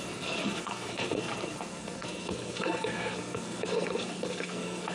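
Irregular small clicks and taps as a hand-held model of thin rods is handled and bent, over a steady low hum.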